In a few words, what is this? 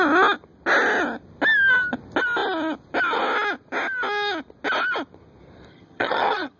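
predator call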